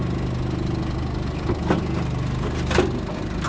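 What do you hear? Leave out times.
Evinrude 40 outboard motor idling steadily.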